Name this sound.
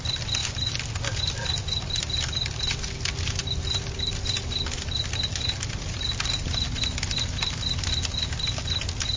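campfire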